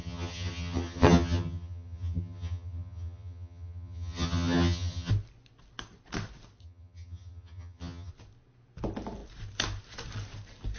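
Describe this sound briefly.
Cardboard card boxes being taken out of a shipping case and set down on a table: a string of irregular thunks with cardboard scraping and rubbing.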